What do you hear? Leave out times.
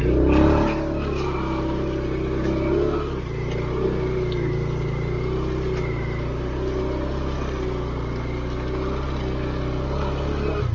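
A motor vehicle's engine running continuously, its revs dipping and rising several times.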